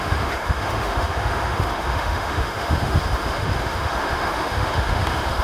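Wind buffeting the phone microphone, an uneven low rumble, over a steady far-off hum.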